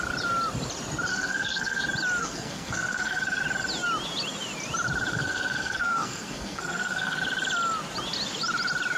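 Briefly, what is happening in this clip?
Marsh wildlife chorus.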